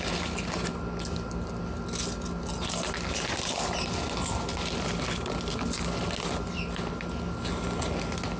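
Mike-sell's Groovy potato chip bag crinkling and rustling as it is handled, loudest at the start and again about three and a half seconds in, with scattered crunching of chips being chewed.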